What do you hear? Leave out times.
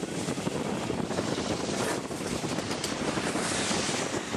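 Wind buffeting the camcorder microphone: a steady rushing noise, strongest low down, with brief hissy swells.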